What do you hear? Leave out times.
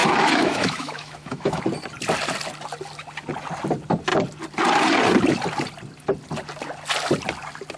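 Wooden rowing boat being rowed.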